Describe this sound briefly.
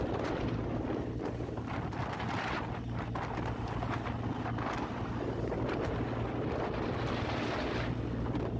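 Fishing boat under way: its engine runs with a steady low drone, under wind buffeting the microphone and the hiss of the bow wave and spray, which swells and fades irregularly.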